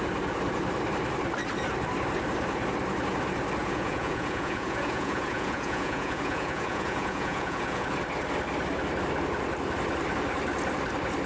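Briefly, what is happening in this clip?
Class 14 diesel-hydraulic shunter D9521 running, its engine heard steadily from on board the train.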